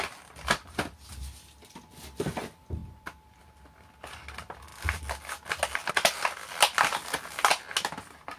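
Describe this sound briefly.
Crinkling and clicking of plastic toy packaging handled and opened by hand.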